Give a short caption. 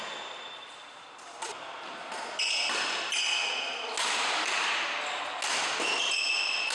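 Badminton racket strikes on a shuttlecock during a doubles rally.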